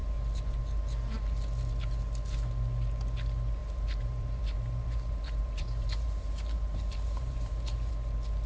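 Warthogs feeding on dung: irregular small crunching and clicking sounds, several a second, over a steady low rumble.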